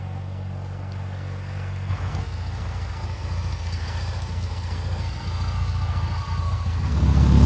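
A Fokker Dr.I triplane replica's piston engine idling, smooth at first and then running rougher after a couple of seconds. It grows louder and deeper near the end.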